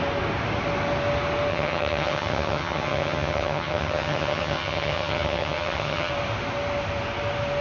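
Jet engines of a Boeing 737-800 (CFM56-7B turbofans) running at low taxi power: a steady whine held on one pitch over an even rush of engine noise.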